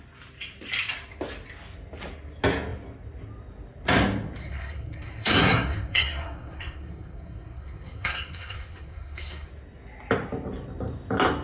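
Objects being handled: a scattered run of light knocks and clinks, with two sharper knocks about three and a half and five seconds in.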